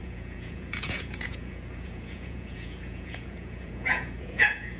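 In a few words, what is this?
dog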